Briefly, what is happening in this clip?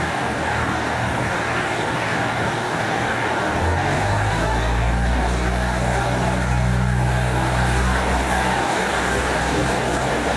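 Electric commuter train running.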